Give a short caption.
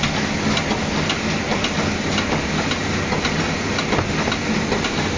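Automatic envelope-making machine running at speed: a steady, fast mechanical clatter from its rollers, cams and linkages over a steady hum.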